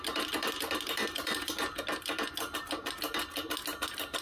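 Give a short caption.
A new bearing being tapped into a scooter transmission case with a hammer, metal on metal.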